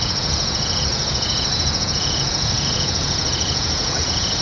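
Crickets trilling steadily in a high, fast-pulsing drone, with a lower short note repeating about every two-thirds of a second from another caller.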